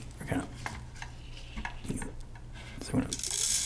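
Activated charcoal pellets clattering: a metal scoop ticking and scraping among the pellets, then a louder rattling pour of pellets into the plastic chamber near the end.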